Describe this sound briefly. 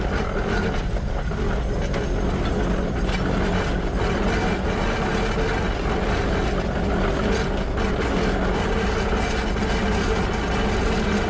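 Running gear of the Shay geared steam locomotive SL-31 turning as the train rolls along: its truck's bevel gears and wheels make a steady, loud mechanical clatter over a deep rumble.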